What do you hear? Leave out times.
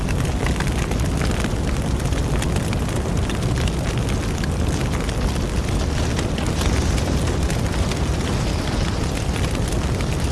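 Market kiosks burning in a large fire: a loud, steady low roar with continuous crackling.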